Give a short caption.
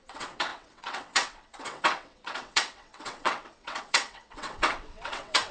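Wooden foot-pedal handloom working.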